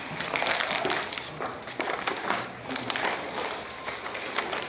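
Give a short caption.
Rustling and tapping of papers and people moving about at a meeting table.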